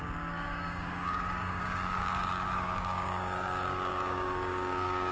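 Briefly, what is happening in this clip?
Powered parachute's Rotax 447 two-cylinder two-stroke engine running at high power through take-off and climb-out.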